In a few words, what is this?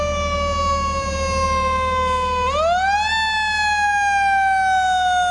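siren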